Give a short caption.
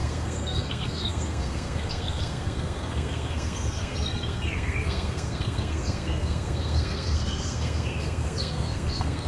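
Outdoor ambience: a steady low rumble under many short, high bird chirps and calls.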